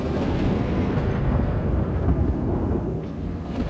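Loud, steady low rumble of wind buffeting the microphone, with a noisy hiss spread over the higher range.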